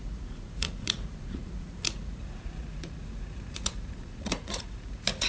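Light plastic clicks and taps, about a dozen scattered at irregular intervals, from a BlackBerry 9500 handset being handled with its battery cover just released.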